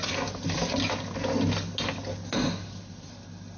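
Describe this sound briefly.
Silicone spatula scraping and knocking against a nonstick pot while broad beans are stirred, in two spells of clatter with a short pause between. A low steady hum runs underneath.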